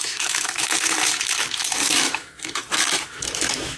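A crinkly foil blind-bag wrapper rustling and crackling in the hands as it is pulled open and the figure taken out. The sound comes in irregular bursts, with a louder crackle about two and a half seconds in.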